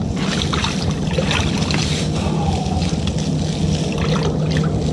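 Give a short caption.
Water lapping and sloshing softly against a small grass-camouflaged boat as a person shifts his weight beside and in it, with scattered rustles of clothing and dry grass.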